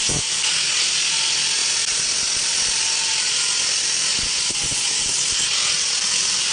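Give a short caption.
Small angle grinder with an abrasive sanding disc running steadily at high pitch while sanding a wooden shovel blade.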